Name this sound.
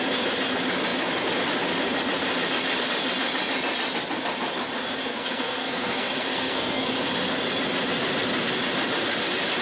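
freight train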